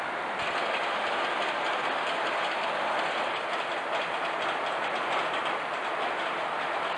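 Steady rushing noise, joined about half a second in by faint, fast clicking.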